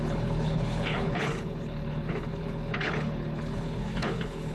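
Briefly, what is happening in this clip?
Kobelco SK03 mini excavator's diesel engine running steadily, with frequent short knocks and clanks from the arm and bucket as they dig mud from a flooded field.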